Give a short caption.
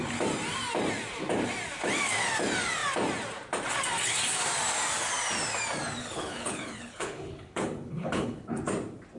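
Corded electric drill boring into a steel ceiling channel, whirring and winding down with falling whines, among sharp clicks and knocks of metal framing.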